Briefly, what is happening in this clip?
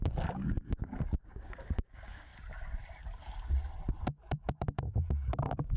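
Pool water sloshing and splashing against a waterproof action camera's housing, a heavy low rumble broken by many sharp knocks.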